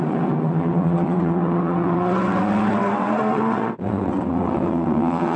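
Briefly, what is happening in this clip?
Mazda race car's engine at racing speed, heard from inside the stripped cockpit. The revs repeatedly climb and drop with gear changes.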